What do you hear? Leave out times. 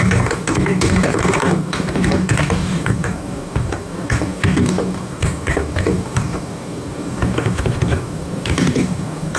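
Mechanical keyboard typing.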